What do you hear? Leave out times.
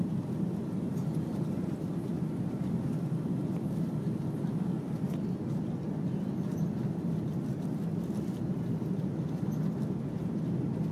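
Cabin noise of an Airbus A330-300 at takeoff thrust: the jet engines and the rush of air over the fuselage make a loud, steady, deep noise through the takeoff run and initial climb.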